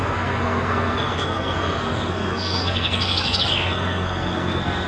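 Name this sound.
bird chirps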